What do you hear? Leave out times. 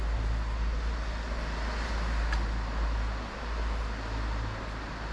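City street traffic noise.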